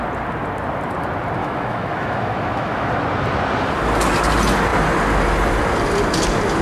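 Steady outdoor traffic noise that grows louder, with a low rumble, about three and a half seconds in.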